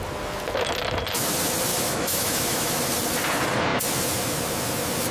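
Gravity-feed paint spray gun hissing steadily as it sprays paint, starting about a second in. There are three brief, sharper hisses along the way.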